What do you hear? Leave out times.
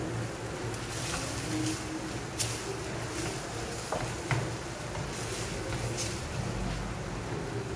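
A wooden spatula stirring and scraping a thick vegetable and potato filling in a stainless steel frying pan, with occasional light taps against the pan, over a low steady hum.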